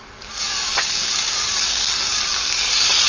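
Bacon-wrapped dango skewers start sizzling in a hot frying pan about half a second in, the frying hiss growing louder, after a few light clicks.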